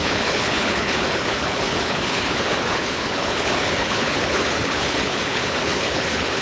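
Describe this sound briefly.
Covered freight wagons of a freight train rolling steadily past, a continuous even rushing noise of wheels on rail.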